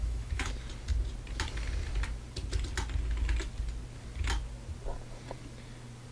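Typing on a computer keyboard: irregular keystrokes that thin out after about five seconds, over a faint steady low hum.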